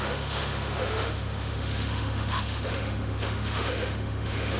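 Pressure washer's engine running steadily while the wand sprays cleaning solution, with the hiss of the spray against the eaves and brick rising and falling as the wand moves.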